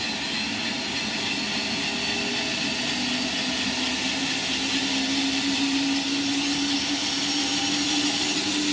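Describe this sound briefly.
Airbus H125 helicopter running up on the ground: a steady turbine whine and rotor noise that rise gradually in pitch and grow louder as the rotor speeds up before take-off.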